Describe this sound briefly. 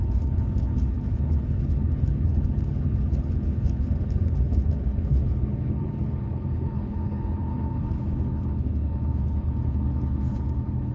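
Airbus A350-900's Rolls-Royce Trent XWB turbofans at full takeoff (TO/GA) thrust, heard from inside the cabin: a loud, steady drone with a whining fan tone on top.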